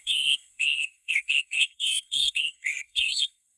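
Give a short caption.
Oriental magpie-robin (kacer) lure calls.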